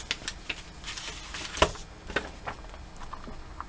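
Scattered light taps and clicks of small objects being handled and set down on a work surface, one sharper knock just under two seconds in.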